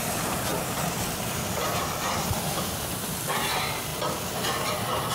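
Ground-brisket burger patties sizzling directly over hot charcoal, their fat dripping onto the coals and crackling several times.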